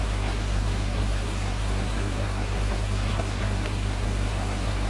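Steady low mains hum with a constant hiss, and a few faint soft clicks of closed-mouth chewing.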